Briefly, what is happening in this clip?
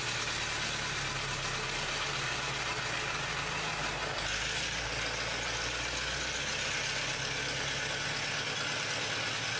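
Lister JK four-cylinder diesel engine of a 30 kW generator set running steadily, its low note shifting a few times before settling.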